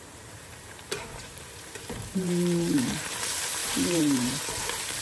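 Whole spices, cumin and green chillies frying in hot oil in a cooking pot while being stirred. The sizzle jumps louder about two seconds in, and there are a few sharp clicks of the spoon against the pot.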